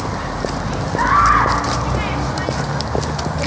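Footsteps and scattered sharp clicks on a park path, with one short raised voice call about halfway through that rises then falls in pitch and is the loudest sound.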